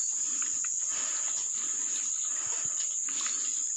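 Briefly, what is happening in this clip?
Steady, high-pitched insect drone, as of cicadas or crickets in the forest, holding one unchanging pitch.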